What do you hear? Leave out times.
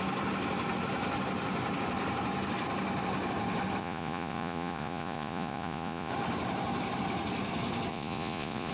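Stationary diesel engine of a lift-type concrete mixer machine running steadily under load while the mixer works, a constant engine drone with a steady hum.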